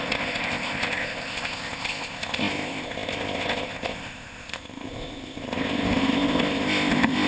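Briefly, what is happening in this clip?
Off-road motorcycle engine running and revving up and down as it rides, heard close up from the bike.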